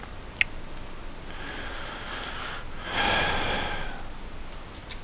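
A single mouse click about half a second in, then two breaths close to the microphone, and a few computer-keyboard keystrokes near the end as a web address starts to be typed.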